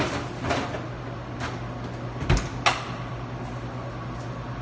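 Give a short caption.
Knocks and clatter from a baker handling wooden boards and a peel at a bagel oven. There are six or so separate knocks.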